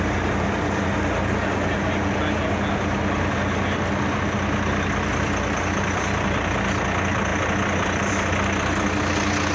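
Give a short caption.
Heavy grain trucks' diesel engines idling close by: a steady, even hum that does not rise or fall.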